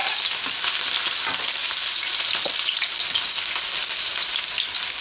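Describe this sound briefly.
Chopped onion and spring onion frying in hot oil in a wok.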